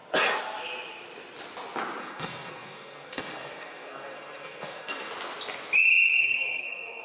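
A ball thudding several times in an echoing hall amid voices, then one long, steady whistle blast starting about five and a half seconds in.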